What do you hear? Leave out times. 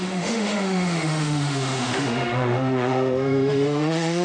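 Rally cars driven flat out one after another on a tarmac stage. Their engines rev up and drop back over and over through gear changes and lifts for corners.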